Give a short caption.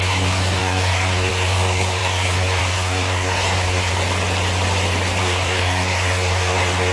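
Small creek running over rocks: a steady rush of water, with a steady low hum underneath.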